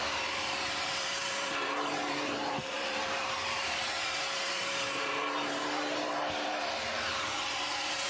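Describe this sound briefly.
Kenmore 81214 bagged canister vacuum running at full suction with a steady high whine over a rushing hiss, its pet-hair attachment drawn over car floor carpet.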